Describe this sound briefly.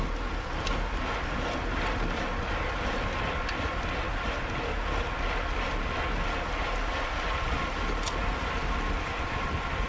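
Steady wind rush buffeting the microphone of a road bike ridden at race speed, with a continuous low road rumble.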